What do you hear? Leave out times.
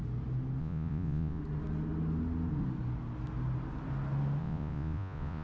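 Road traffic: a motor vehicle's engine running close by.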